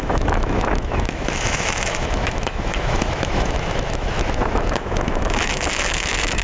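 Fireworks display: aerial shells bursting in a rapid, irregular series of sharp bangs over a constant low rumble. Two spells of high hiss come in, about one and a half seconds in and again near the end.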